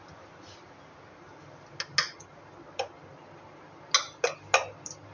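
Steel spoon pressing chopped nuts into barfi mixture in a metal non-stick pan, clicking lightly against the nuts and the pan. About half a dozen scattered light clicks begin about two seconds in.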